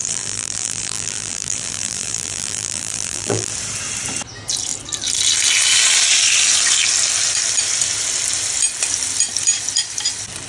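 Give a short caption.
Chopped onion and tomato frying in oil on a flat iron tawa, a steady sizzle.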